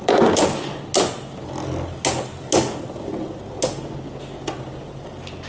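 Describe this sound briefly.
Two Beyblade Burst spinning tops whirring in a plastic stadium and knocking into each other with sharp clacks at irregular intervals.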